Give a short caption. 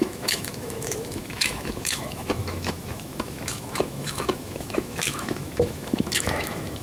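Close-miked eating of roast chicken: biting and chewing, with many irregular wet mouth clicks and smacks.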